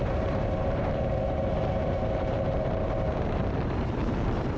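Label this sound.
train horn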